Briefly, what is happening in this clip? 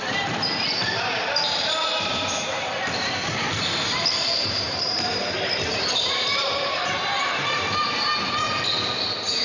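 Basketball bouncing on a hardwood court during live play, with players' and spectators' voices calling out throughout, echoing in a gym.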